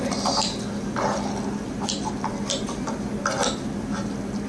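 Sparse light clicks and soft squishy sounds of metal tongs poking and spreading a fried egg's runny yolk in a frying pan, over a low steady hum.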